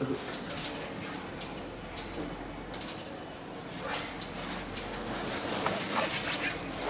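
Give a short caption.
Passenger lift car travelling in its shaft, heard from on top of the car.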